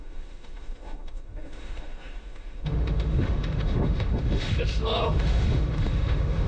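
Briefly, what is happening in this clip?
Wind buffeting the microphone.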